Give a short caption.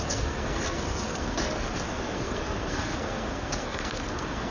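Footsteps on a pebble beach: scattered crunches and clicks of stones shifting underfoot, over a steady low rumble.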